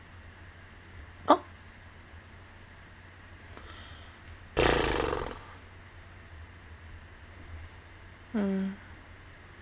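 A woman's short non-speech vocal sounds close to the microphone: a brief sharp catch of the voice, then a loud breathy exhale near the middle, and a short hummed "mm" falling in pitch near the end.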